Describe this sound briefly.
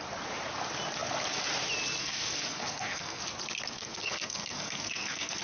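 Water splashing and spattering off a wet golden retriever as it leaves the swimming pool.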